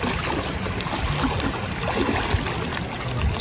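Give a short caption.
Lake water lapping gently, heard under a low, uneven rumble.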